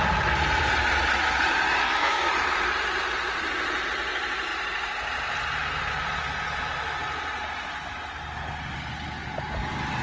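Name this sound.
diesel generator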